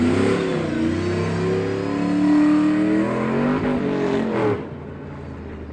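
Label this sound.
pickup truck engine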